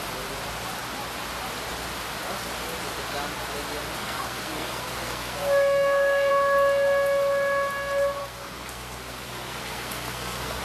Soundscapes > Nature
Outside In Heavy Rain, Urban Traffic
Heavy rain, from outside. Pedestrians talking and cars driving past.